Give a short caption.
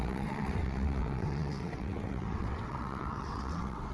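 A car driving past on the street.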